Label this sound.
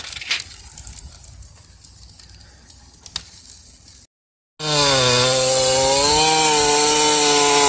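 chainsaw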